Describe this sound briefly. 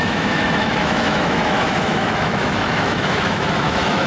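Boeing 737-800 airliner on approach to land.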